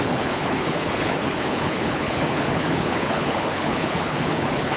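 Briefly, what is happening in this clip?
Steady rush of falling water from a waterfall and creek.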